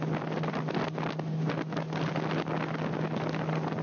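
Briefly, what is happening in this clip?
Outboard motor running at a steady cruising pace, a constant low hum with no change in pitch, over the rush of water along the aluminium hull and wind buffeting the microphone.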